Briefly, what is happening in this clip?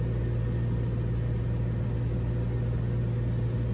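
Single-engine light aircraft's piston engine and propeller heard from inside the cabin, running steadily at full power through a takeoff roll and climb-out.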